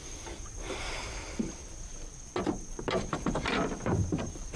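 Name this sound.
boat gear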